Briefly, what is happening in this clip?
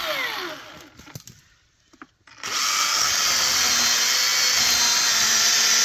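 Milwaukee M18 Fuel cordless chainsaw running and cutting into alligator juniper in three bursts: a short one.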